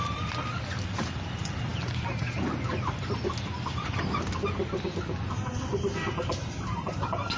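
Chickens clucking in runs of short, quick notes.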